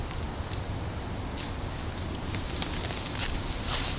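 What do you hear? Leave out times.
Soft, scattered rustling and scraping of leafy sweet potato vines and loose soil as the plant is pulled up by hand from ground loosened with a garden fork.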